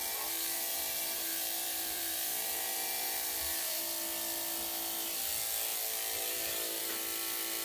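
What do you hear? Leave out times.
Corded electric dog grooming clippers with a #7 blade running steadily, a constant motor hum as the blade works through a matted coat.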